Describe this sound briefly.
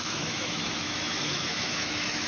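Submerged arc welding rig running along a tank's outside longitudinal seam with its flux feeding and flux recovery system working: a steady hiss with a faint low hum underneath.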